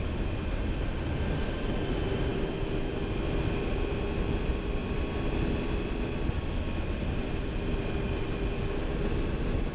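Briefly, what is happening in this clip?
Motorcycle riding at steady road speed: dense wind rush on the microphone over the engine's even drone, with no clear revving or gear changes.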